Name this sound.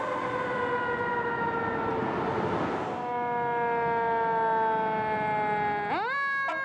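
siren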